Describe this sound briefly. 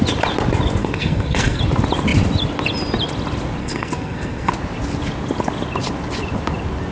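Tennis balls being struck by rackets and bouncing on a hard court during a rally.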